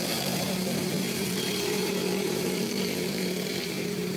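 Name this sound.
engine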